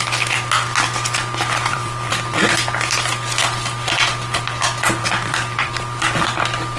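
Folded paper leaflet being unfolded by hand: irregular crinkling and crackling of the paper, with a few sharper crackles in the middle.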